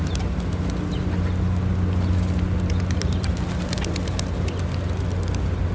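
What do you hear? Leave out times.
A flock of feral pigeons cooing, with scattered short clicks and flutters as they move about, over a steady low hum.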